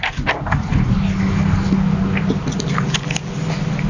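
A steady low mechanical hum, like a motor running, sets in about a second in, with crackling noise and a few sharp clicks over it.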